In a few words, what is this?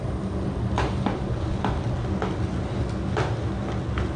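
spatula on pan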